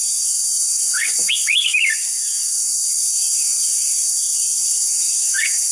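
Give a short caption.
Red-whiskered bulbul singing: four short bursts of quick, fluid whistled notes.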